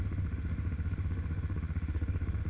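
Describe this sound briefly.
Yamaha Raptor 700 ATV's single-cylinder four-stroke engine running steadily under way on a dirt trail.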